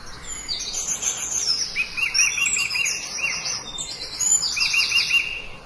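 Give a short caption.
Several songbirds singing at once: a chorus of chirps and quick runs of repeated notes, with a couple of short lulls.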